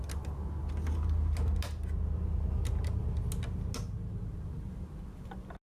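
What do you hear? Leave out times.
Lego plastic bricks clicking and clacking as the model tank's hatch panel is handled and lifted, with a low hum underneath.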